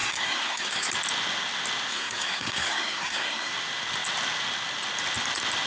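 Computer keyboard keystrokes in scattered short runs of clicks, over a steady low hiss.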